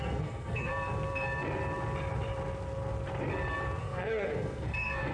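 Steady low rumble of a steam locomotive standing in a roundhouse, with steam escaping. Held tones come and go over it, and a short tone rises and falls about four seconds in.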